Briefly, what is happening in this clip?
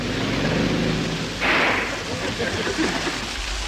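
Steady rain falling.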